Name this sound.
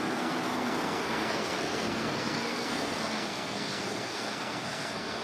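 emergency siren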